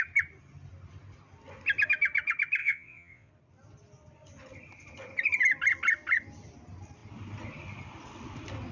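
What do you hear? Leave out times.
Yellow-vented bulbul (trucukan), a female, giving its breeding-season call.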